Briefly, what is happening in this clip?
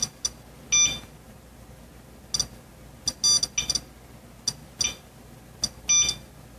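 SOEKS Geiger counter beeping at irregular intervals as it counts radiation from a smoke detector.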